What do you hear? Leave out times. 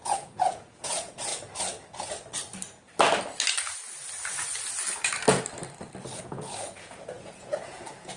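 Repeated short scraping strokes of a card edge through wet spray paint, scratching in tree trunks.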